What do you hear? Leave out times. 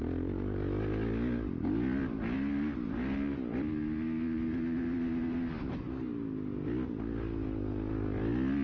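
Dirt bike engine running hard, its pitch rising and falling again and again as it revs.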